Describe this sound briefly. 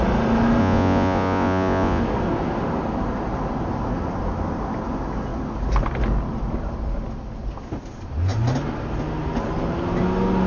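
Car engine and road noise heard from inside the cabin while driving.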